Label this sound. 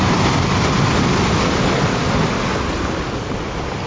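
noise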